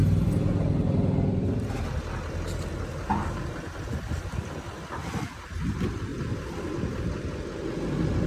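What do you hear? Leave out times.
Pickup truck engine running.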